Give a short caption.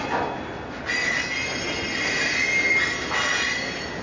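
Freight cars of a Southern Pacific local rolling past, their steel wheels squealing in three drawn-out stretches of a high, ringing squeal, over the low rumble of the moving train.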